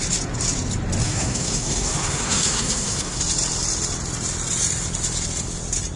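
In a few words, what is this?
rake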